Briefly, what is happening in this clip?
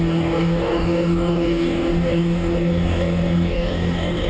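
Porsche 944 race car's four-cylinder engine at racing revs, heard from inside the cockpit.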